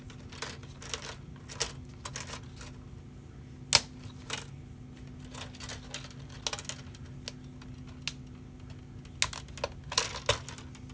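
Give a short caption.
Plastic screen bezel of an ASUS VivoBook F510U laptop being pressed back onto the display lid.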